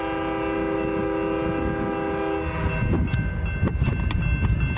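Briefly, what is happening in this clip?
BNSF GE diesel locomotive air horn sounding for a grade crossing in three blasts (long, shorter, long) over the low rumble of the approaching freight train.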